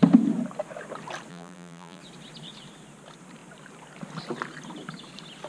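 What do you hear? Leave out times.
Canoe paddles dipping and pulling through calm river water, with splashes and drips between strokes and a few sharp knocks.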